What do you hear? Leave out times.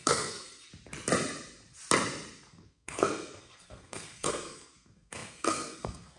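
Pickleball rally.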